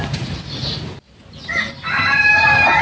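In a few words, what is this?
rooster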